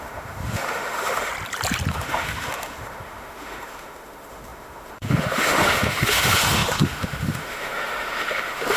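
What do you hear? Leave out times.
Small waves washing in over shallow water at the shore.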